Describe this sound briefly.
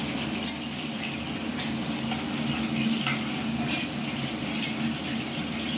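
Cooking oil sizzling steadily in steel pans, with a steady low hum beneath it and sharp metal clinks of utensils against steel plates and pans.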